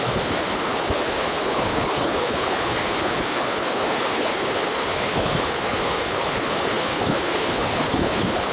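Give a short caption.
Mountain river rapids rushing over boulders: a steady, even rush of water.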